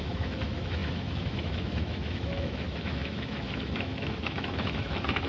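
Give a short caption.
Automatic car wash water jets spraying and pattering on a car's windshield, heard from inside the car.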